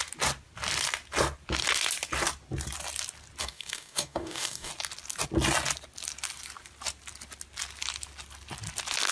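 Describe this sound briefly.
Foam-bead slime (floam) being squished and pressed with the fingers: dense runs of small crackles and pops from the beads.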